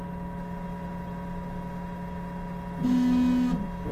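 UP Box 3D printer running with a steady hum; about two and a half seconds in its stepper motors start a loud steady whine, stop briefly, and start again as the platform moves to the last auto-levelling probe point.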